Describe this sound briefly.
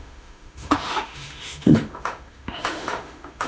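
Handling noise: a few sharp knocks and softer scuffs, typical of canvas paintings being moved about and set on a tabletop easel.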